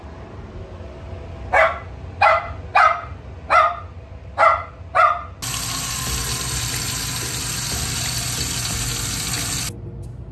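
A cockapoo puppy barks six times in quick, sharp yaps. Then a tap runs steadily into a sink, splashing over a plastic aquarium filter cartridge and its filter pads for about four seconds, before cutting off suddenly.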